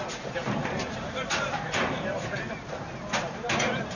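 Indistinct voices of people talking in the background, broken by several sharp knocks, the loudest about two seconds in and a quick cluster near the end.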